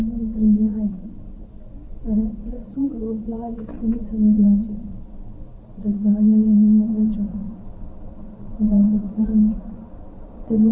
quarry, Marušići, Croatia - void voices - stony chambers of exploitation - borehole
winter, slow walk around while reading from strips of paper
Istra, Croatia